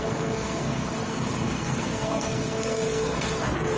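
Excavator engine running steadily with a faint steady whine, over the rush of water pouring through a freshly breached beaver dam.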